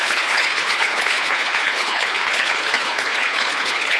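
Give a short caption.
Audience applauding, a dense, steady clapping that goes on throughout.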